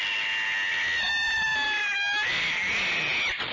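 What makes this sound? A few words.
cat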